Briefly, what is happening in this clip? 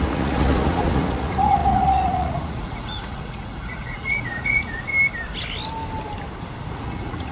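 Songbirds chirping and whistling over a steady rushing background noise that swells and fades, a recorded nature ambience.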